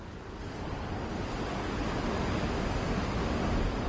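Sea surf breaking and churning against coastal rocks, a steady rushing noise that swells a little over the first second.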